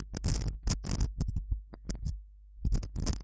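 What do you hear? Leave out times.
Computer keyboard typing: keystrokes clicking in irregular bursts.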